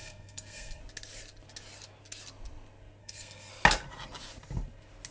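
Hand vegetable peeler scraping along a raw sweet potato in repeated short strokes, with a sharp knock about three and a half seconds in and a dull thump just after.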